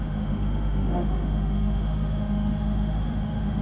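Yamaha MT-09 Tracer motorcycle's three-cylinder engine running steadily at low speed, with a faint steady high whine above it.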